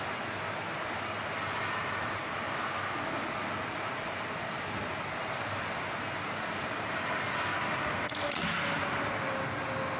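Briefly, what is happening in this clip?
CNC aluminium profile roll-bending machine running with a steady mechanical noise as the profile feeds through its rollers.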